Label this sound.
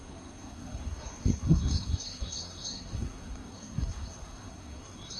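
songbird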